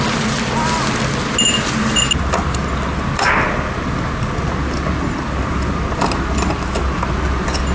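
Clinks and knocks of camping gear being handled and loaded at the open rear of a van, a few small clicks about one and a half seconds in, then one sharp knock about three seconds in, with a low steady hum underneath.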